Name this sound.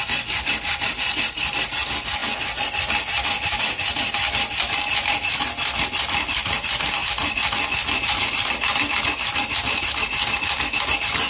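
wire brush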